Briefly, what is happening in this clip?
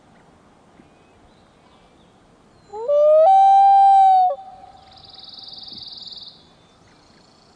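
Common loon giving a wail.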